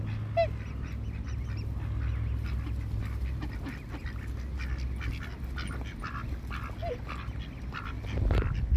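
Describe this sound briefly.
Mixed waterfowl calling close by: black swans, Eurasian coots and ducks.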